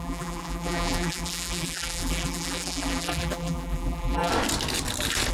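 Foil wrapper of a Topps Chrome trading-card pack crinkling as it is handled and torn open by hand, with two sharp crackles near the end.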